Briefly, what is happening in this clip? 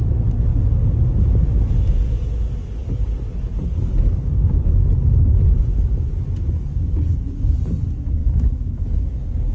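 Car driving on a wet road, heard from inside the cabin.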